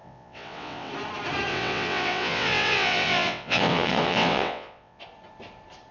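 Cordless drill/driver driving a screw into the wooden cabinet frame: a motor whine that rises in pitch for about three seconds, then about a second of loud rattling as the screw seats, stopping abruptly.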